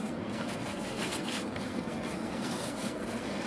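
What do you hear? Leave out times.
Chewing and mouth sounds from a person eating a bun-wrapped fried chicken tender, with faint scattered smacks, over a steady low hum inside a car cabin.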